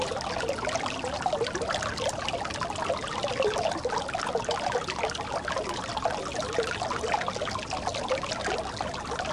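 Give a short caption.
A brook babbling: a steady, dense mass of small trickles and bubbling splashes of running water.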